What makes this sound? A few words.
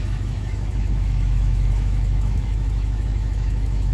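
car engine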